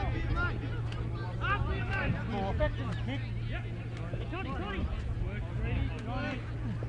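Scattered distant shouts and calls from rugby league players and sideline spectators, many voices overlapping, over a low steady rumble.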